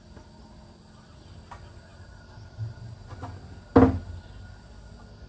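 A few soft knocks, then one loud, sharp knock with a short ringing tail about three and a half seconds in, over faint steady high tones.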